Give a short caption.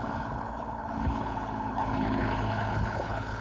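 John Deere 35G compact excavator's diesel engine running steadily, with a few light knocks.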